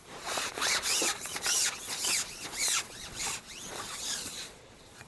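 Carbon fishing pole being shipped back, its sections sliding through the angler's hands and over his jacket sleeve: a run of about nine rasping rubs, roughly two a second, fading near the end.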